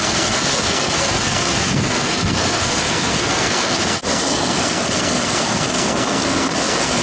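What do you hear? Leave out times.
Steady wind rushing over the microphone on an open ship's deck.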